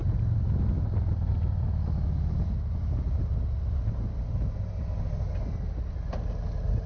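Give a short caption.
2019 Harley-Davidson Street Glide Special's Milwaukee-Eight 114 V-twin running, first at low throttle.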